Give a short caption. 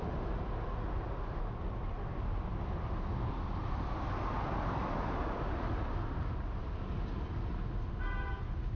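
City street traffic heard from a moving bicycle: cars passing over a steady low rumble of wind and road noise.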